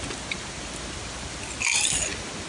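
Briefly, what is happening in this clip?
Close-miked mouth sounds of a person eating fried fast food: wet mouth clicks and crunchy chewing.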